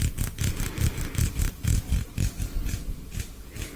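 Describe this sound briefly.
Hand sounds close to a microphone.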